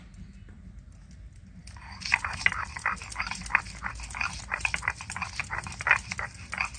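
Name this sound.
grinding stone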